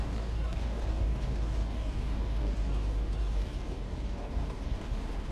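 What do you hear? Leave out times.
Steady low drone of a 2013 International ProStar semi truck's engine heard inside the cab, with road and tyre noise on wet pavement.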